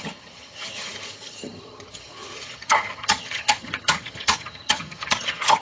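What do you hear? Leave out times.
Machete chopping leafy greens and vines on a round wooden chopping board.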